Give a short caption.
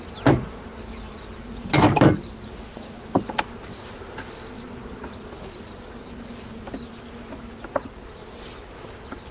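Honeybees buzzing in a low, steady hum over an open hive, broken by a few sharp knocks and clicks from the wooden frames being handled.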